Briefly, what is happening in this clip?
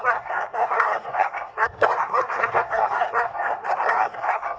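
Dogs yapping and barking rapidly and without pause.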